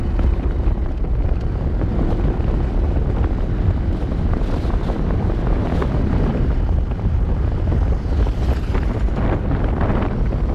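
Wind rumbling steadily on the microphone of a riding motorcyclist, with the small motorcycle's engine and tyres running underneath.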